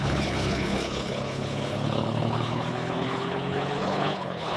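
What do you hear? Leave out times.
Suzuki V-Strom 650 XT's 90-degree V-twin engine, loud, as the motorcycle rides past several times: its pitch climbs under acceleration, breaks briefly at gear changes, and falls away as the bike passes and backs off.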